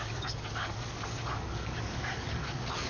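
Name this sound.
dog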